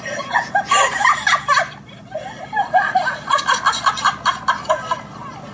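People laughing in two bouts, the second a run of quick, rhythmic laughs.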